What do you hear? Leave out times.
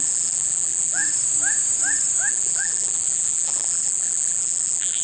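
Steady, high-pitched insect chorus.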